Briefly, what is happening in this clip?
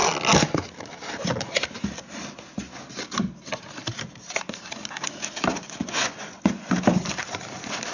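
Cardboard shaver box being opened by hand: the tuck tab is pulled free and the flaps scrape, and the packaging tray and plastic bag rustle and crinkle.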